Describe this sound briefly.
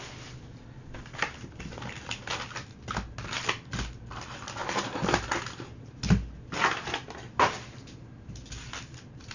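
Trading-card pack wrappers being torn open and crinkled by hand.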